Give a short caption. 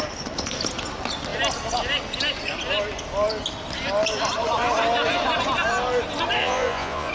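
Players shouting and calling to each other during a football game on a hard court.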